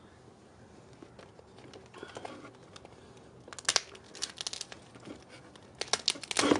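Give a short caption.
Cooked California pink crab being broken apart by hand.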